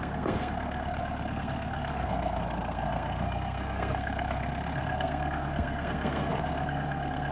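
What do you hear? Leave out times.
Compact tractor engine running steadily while working through brush, with a few sharp knocks and cracks scattered through it.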